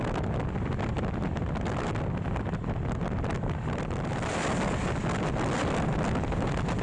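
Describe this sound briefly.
A passenger train running at speed, heard from an open coach door: a steady low rumble of wheels on the rails mixed with heavy wind buffeting on the microphone.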